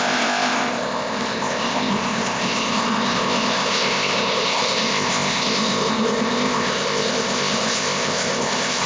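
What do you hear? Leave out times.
Forage harvester at work with tractors alongside: the steady drone of the machine chopping maize and blowing it out of its spout, over a low engine hum.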